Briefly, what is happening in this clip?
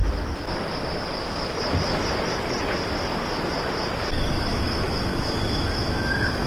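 Insects trilling steadily in a high, pulsing tone.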